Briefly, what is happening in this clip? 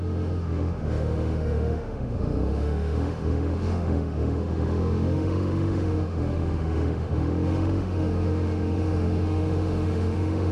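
Yamaha Grizzly 700 ATV's single-cylinder engine pulling hard up a steep climb in four-wheel drive, its pitch dipping and rising as the throttle and load change.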